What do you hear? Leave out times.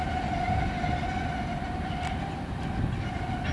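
Freight train cars rolling past with a steady high metallic squeal held throughout.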